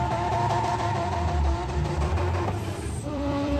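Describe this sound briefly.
Drift cars' engines revving up and down in long swells as the cars slide, with loud bursts of tyre squeal.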